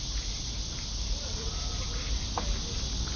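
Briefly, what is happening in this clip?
Outdoor park ambience dominated by a steady, high-pitched drone of summer insects, with faint distant voices and chirps underneath.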